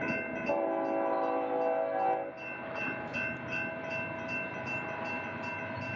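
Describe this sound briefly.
BNSF diesel locomotive sounding its air horn in four blasts, the third short and the last the longest, in the long-long-short-long grade-crossing signal. The horn gives way to the steady rumble and clatter of loaded freight cars rolling past, with wind noise.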